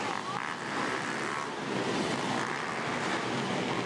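Several pit bike engines running and revving together in a race, a dense steady mix, with engine pitch climbing about a second in.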